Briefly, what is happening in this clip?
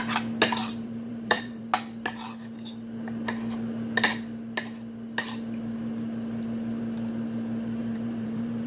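Metal fork and spoon clinking and scraping against a plate in sharp, scattered clicks.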